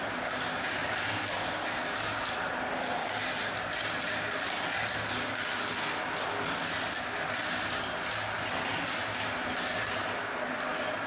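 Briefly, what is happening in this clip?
Many small plastic balls and glass marbles rolling round a clear plastic funnel bowl of a toy marble run and dropping through its centre hole into plastic tubes: a dense, continuous rattle and clatter of plastic and glass.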